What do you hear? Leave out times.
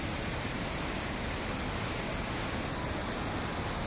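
Water rushing over a dam waterfall.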